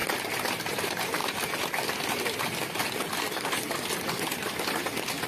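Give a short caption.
A crowd applauding: a dense, even patter of many hands clapping.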